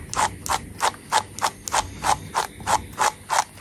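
A small slicker brush's wire bristles raking through a long-haired rabbit's foot fur in quick short strokes, about four or five a second, working out small mats.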